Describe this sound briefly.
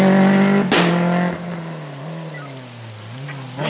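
Rally cars' engines at full throttle on a tarmac special stage, one car after another. The engine note climbs and holds high through two long loud stretches, dipping in pitch between them as the cars lift off and brake into the bend.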